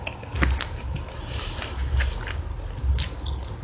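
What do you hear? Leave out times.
A person chewing a crunchy snack close to the microphone.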